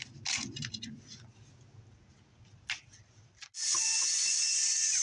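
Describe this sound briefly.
Clicks, snaps and rattles of wires, connectors and plastic parts being pulled out of a CRT TV's chassis by hand.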